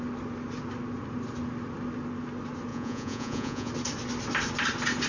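Kitchen knife cutting through raw chicken wings on a wooden cutting board: a few short scraping strokes of the blade against the board about three and a half seconds in, over a low steady hum.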